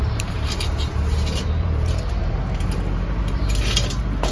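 Steady low hum of a large store's background, with scattered light clicks and ticks, a cluster about a second in and another near the end.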